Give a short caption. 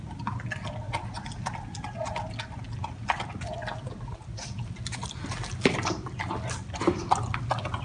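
Doberman eating raw meat and egg from a stainless steel bowl: wet chewing and licking with irregular sharp clicks, over a steady low hum.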